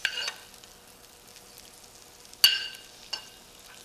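Metal spoon scraping and knocking against a nonstick skillet while sautéed corn and carrots are spooned out onto a plate: a few short ringing clinks, the loudest about two and a half seconds in, over a low steady hiss.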